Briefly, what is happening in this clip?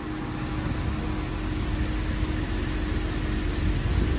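Steady low rumble of a ferry's engines with wind buffeting the microphone and a faint steady hum.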